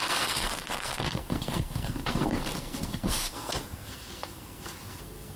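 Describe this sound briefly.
Hands rubbing and rustling a leather case as it is folded and pressed around a box, with a few sharper clicks.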